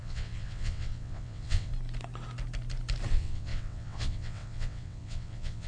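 Pen stylus tapping and scratching on a tablet screen during handwriting: a string of small, irregular clicks over a steady low hum.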